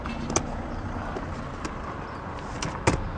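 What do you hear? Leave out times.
Steady low rumble of road traffic, with a few sharp clicks of metal rings and display trays being handled on a table.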